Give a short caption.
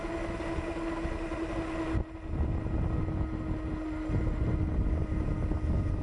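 Twin 48-volt, 1000-watt electric motors of a go-kart whining at top speed over the rush of the ride.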